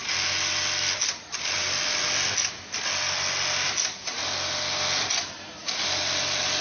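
Juki industrial bartacking machine stitching in short runs of about a second each, with brief pauses between them, one tack cycle after another.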